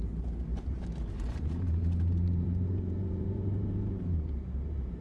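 Car driving at speed heard from inside the cabin: a steady low rumble of tyres and engine. About one and a half seconds in, a deeper, even engine drone swells up, holds, and fades out about four seconds in.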